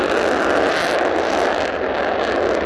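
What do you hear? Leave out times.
Mitsubishi F-2's single General Electric F110 turbofan at full afterburner during takeoff and climb-out: a loud, continuous jet roar laced with sharp crackling.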